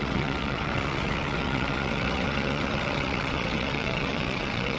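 Fire engine's diesel engine running steadily at idle.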